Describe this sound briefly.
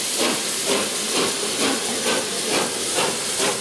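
Three-cylinder steam locomotive 60163 Tornado (LNER A1 Pacific) starting away with its train.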